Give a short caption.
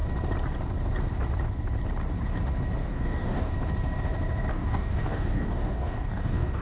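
Helicopter in flight, heard from inside the open-door cabin: a steady, loud rotor and engine din with a thin steady whine over it, and wind rushing on the microphone.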